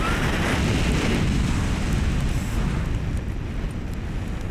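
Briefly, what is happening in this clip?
Wind rushing and buffeting over an action camera's microphone in paraglider flight.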